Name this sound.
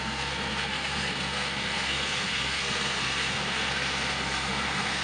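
hay baler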